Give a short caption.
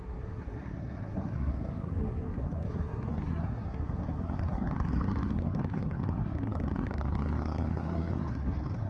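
Motorcycle engines running as a group of motorcycles pulls away and rides off, with wind buffeting the microphone.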